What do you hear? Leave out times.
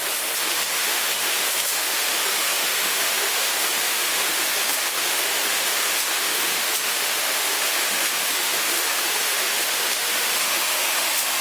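Fast mountain stream running over rocks with white water, a steady loud rushing.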